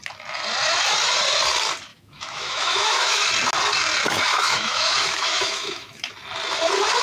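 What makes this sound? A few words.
toy RC car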